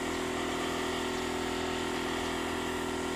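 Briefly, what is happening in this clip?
Air compressor running steadily under the hiss of a gravity-feed paint spray gun spraying.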